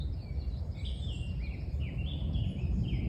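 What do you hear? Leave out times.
Several songbirds singing in woodland.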